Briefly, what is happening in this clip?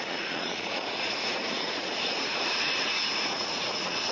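Panavia Tornado's twin RB199 turbofan engines running at taxi power: a steady jet rush with a high whine.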